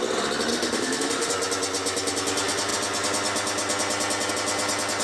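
Kawasaki KX100's small single-cylinder two-stroke engine running just after starting, its revs dropping over the first second or so and then settling to a steady, pulsing idle as it is warmed up from cold.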